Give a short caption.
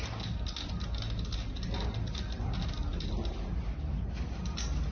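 Light metallic clicking and ticking of hand tools and a compression tester's brass adapter being worked at the glow-plug holes of a bare diesel engine.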